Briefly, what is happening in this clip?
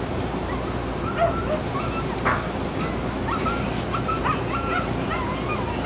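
Steady low drone of the ship's diesel engine.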